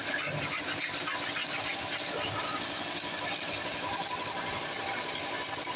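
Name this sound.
wire brush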